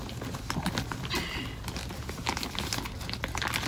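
Crinkling of a clear plastic packaging bag, with light clicks as small silicone travel bottles are handled and packed back into it. There is a short burst of rustling about one and a half seconds in.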